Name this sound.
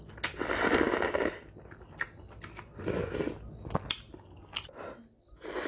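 noodle slurping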